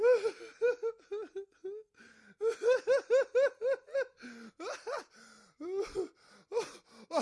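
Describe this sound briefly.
Hysterical laughter in quick, high-pitched pulses, coming in several fits with short breaks between them.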